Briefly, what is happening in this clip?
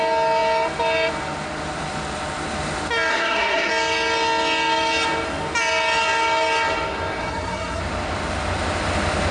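Twin ALCO diesel locomotives, a WDM-3A and a WDM-2, approach at speed, their engines growing steadily louder.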